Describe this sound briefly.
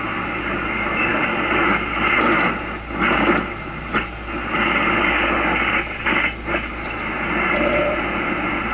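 Shortwave static and hiss from an Icom IC-746Pro transceiver's speaker as it is tuned across the 40-metre band in lower sideband, with a couple of brief whistles from carriers and a few dips as the dial moves. No stations come through: band conditions are really bad.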